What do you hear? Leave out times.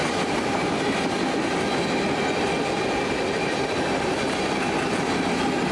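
Freight train cars, covered hoppers and gondolas, rolling steadily past: a continuous rumble and clatter of steel wheels on rail, with steady ringing tones held over it.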